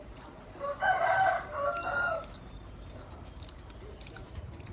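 A rooster crowing once, about a second in, a single call lasting about a second and a half.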